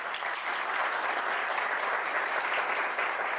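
Audience applauding steadily, a dense sustained clapping from a roomful of people.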